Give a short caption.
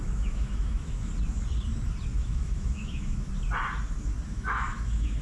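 Outdoor rural ambience with a steady low rumble and scattered faint bird chirps.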